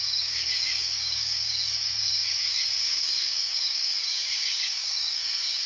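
Night insects, a cricket chorus, chirring steadily in a continuous high trill. A faint low hum fades out about one and a half seconds in.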